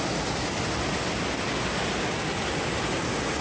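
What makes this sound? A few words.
waterfall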